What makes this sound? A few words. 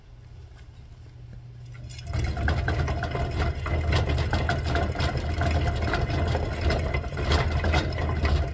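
hamster wheel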